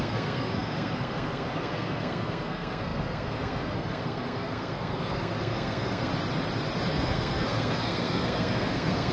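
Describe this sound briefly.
Black Sea surf after a storm: waves breaking and washing up a sandy beach in a steady rushing noise that swells a little and falls back.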